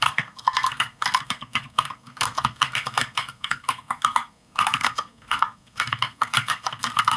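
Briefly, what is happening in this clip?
Typing on a 3D-printed 36-key split mechanical keyboard, a fast run of keystroke clacks.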